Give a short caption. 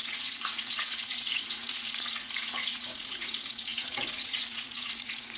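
Batter-coated banana chunks deep-frying in a pot of oil at about 350°F.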